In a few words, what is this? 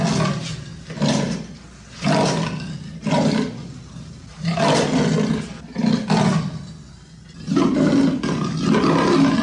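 leopard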